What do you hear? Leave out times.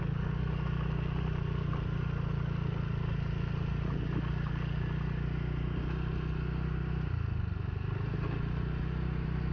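Motor scooter engine running steadily while riding, with road and wind noise.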